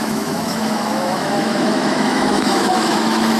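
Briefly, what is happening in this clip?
Kobelco SK220 excavator's diesel engine running steadily while working a screening bucket.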